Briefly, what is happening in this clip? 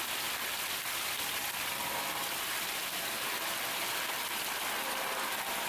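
Steady rushing noise like running water, even and unbroken, with no distinct knocks or clicks.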